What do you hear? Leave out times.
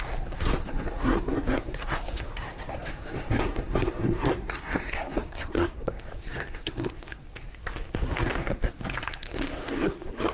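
A person biting and chewing ice, with dense, irregular crunching and crackling throughout. It starts on soft powdery ice and moves on to bites into a frozen slab of coloured ice.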